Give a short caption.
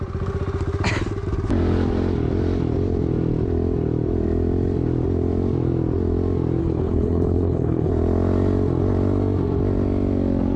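Kawasaki KLX110L pit bike's small single-cylinder four-stroke engine running under a rider, revving up and pulling through the gears.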